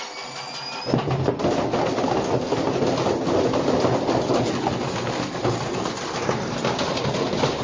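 Indesit washing machine's motor whining and rising in pitch as the drum spins up with a heavy brick inside; a little under a second in it breaks into loud, continuous banging and rattling as the brick batters the drum and the machine shakes its own casing apart.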